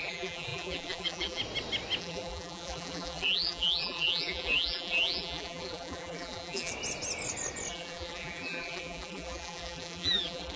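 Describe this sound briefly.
Birds singing.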